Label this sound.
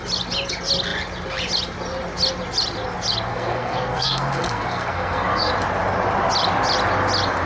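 bird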